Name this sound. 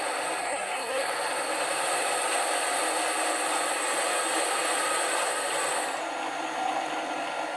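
lathe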